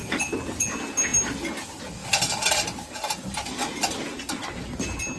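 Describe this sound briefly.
Cow shifting in a wooden stall: irregular rustling and shuffling in straw, with a few faint short high chirps.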